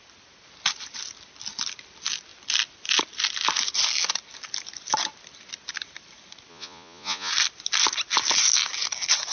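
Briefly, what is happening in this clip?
Kitchen knife chopping an onion on a wooden cutting board.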